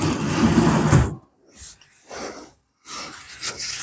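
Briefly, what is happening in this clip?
Hand tools and the differential fill plug being handled: sharp metal clicks and knocks, with two longer stretches of cloth rubbing.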